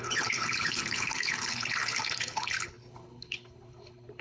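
Water being dumped out of a small plastic dish, splashing and trickling for about three seconds and then stopping, followed by a few faint clicks.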